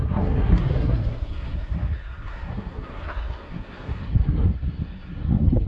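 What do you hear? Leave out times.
Wind buffeting the camera microphone and skis scraping over firm, chopped-up spring snow during a fast downhill ski run, rising in several louder surges as the skier turns.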